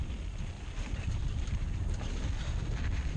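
Wind buffeting a GoPro's microphone during a mountain-bike ride on a dirt singletrack: a gusty low rumble throughout, with scattered light crackle and rattle from the tyres and bike on the rough trail.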